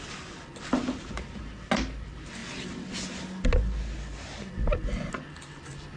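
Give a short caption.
Handling noise of hands twisting stripped copper wire strands together and setting the cable down on a stone tabletop: scattered small clicks and knocks.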